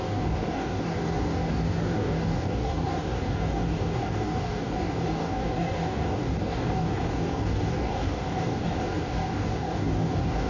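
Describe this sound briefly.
Steady hum of a small motor: a constant mid-pitched whine over a low drone, unchanging throughout.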